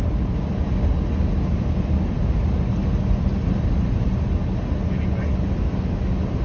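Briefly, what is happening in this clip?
Steady engine drone and road noise inside a tractor-trailer's cab cruising at highway speed.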